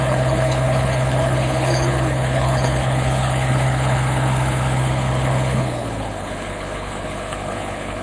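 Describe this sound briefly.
John Deere tracked excavator's diesel engine running steadily at working revs.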